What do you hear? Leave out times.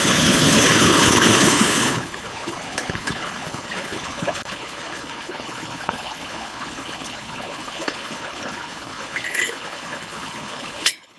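A Kovea Camp 3 gas canister stove's burner runs loud and steady under a pot at the boil.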